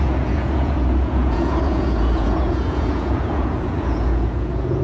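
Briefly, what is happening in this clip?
Formation of Royal Malaysian Air Force jets flying over.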